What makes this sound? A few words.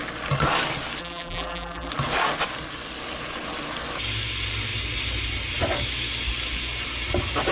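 frying pan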